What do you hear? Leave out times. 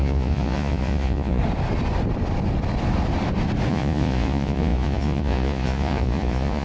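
An Indian express train's locomotive horn sounding repeatedly as it overtakes on the next track, its pitch dropping as it draws past.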